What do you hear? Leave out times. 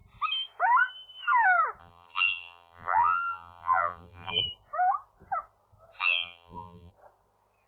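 Gull calling repeatedly.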